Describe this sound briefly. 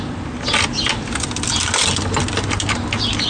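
A bunch of keys on a key ring jangling and a brass doorknob and lock clicking and rattling as a front door is worked open, in irregular clusters of light jingles and clicks.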